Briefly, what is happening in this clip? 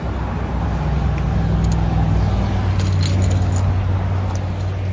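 A motor vehicle passing by.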